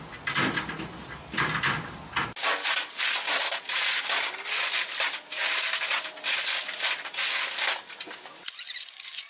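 Plastic bags of potting soil rustling, crinkling and knocking in quick irregular strokes as they are handled and dropped into a garden cart.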